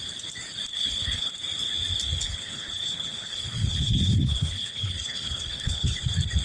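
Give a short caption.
Steady high-pitched insect chirring from the waterside greenery.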